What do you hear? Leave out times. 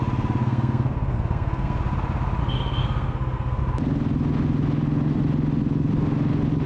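Motorcycle engine running while riding along the road, its note shifting in steps several times.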